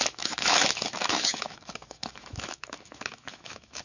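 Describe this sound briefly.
Trading-card pack wrapper being torn open and crinkled by hand.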